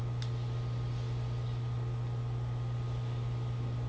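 Steady low electrical hum with a faint hiss over it, and a single faint click about half a second in.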